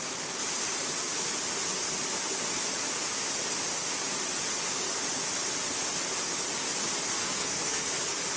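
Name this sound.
stream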